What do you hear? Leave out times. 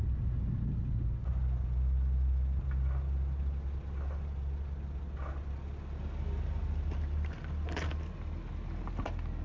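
A car's engine running at a low steady rumble as its tyre rolls slowly onto plastic popsicle moulds and a sippy cup filled with liquid.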